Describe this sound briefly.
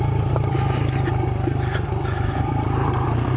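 Small single-cylinder four-stroke dirt bike engine, a 2005 Honda CRF100, running at low, changing throttle over rough rocky ground, with clicks and clatter of stones and the bike over the bumps.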